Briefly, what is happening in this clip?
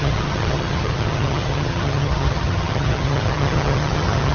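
Steady noise of a moving passenger ferry heard from its stern: a low rumble of engine and propeller under the rushing wash of the churning wake.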